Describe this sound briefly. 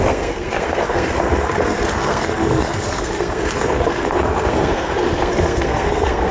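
Steady rushing, crackling noise of a Onewheel electric board's tyre rolling over a gravel trail.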